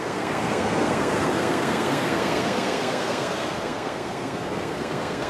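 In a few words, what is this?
surf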